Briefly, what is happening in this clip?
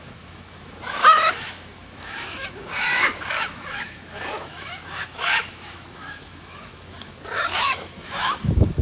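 A flock of macaws, blue-and-yellow and green-winged, squawking: many short, harsh, raucous calls in irregular bursts, several birds calling over one another.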